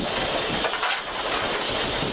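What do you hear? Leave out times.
GWR King Class 4-6-0 steam locomotive running at speed, heard from the footplate: wheels clattering over the rails with wind rushing past.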